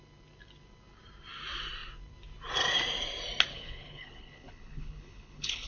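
A man breathing out heavily a few times, soft hissing exhales, with two sharp clicks between about two and a half and three and a half seconds in.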